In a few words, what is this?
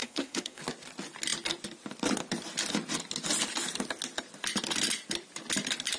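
utility knife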